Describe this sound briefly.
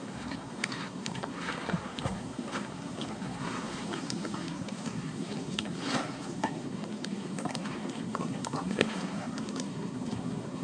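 Doberman biting and chewing a whole raw Cornish hen, making irregular crunches and clicks as it tears at the meat and bone.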